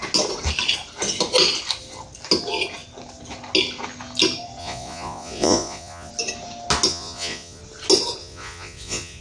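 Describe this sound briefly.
Metal fork clinking and scraping against a ceramic plate as food is scooped up, in short irregular strokes.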